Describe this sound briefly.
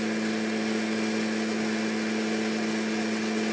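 Upright vacuum cleaner running with a loud, steady motor drone.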